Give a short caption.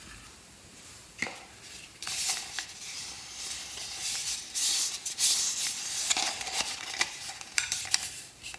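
Hands handling a small box and a plastic jack-o'-lantern bucket.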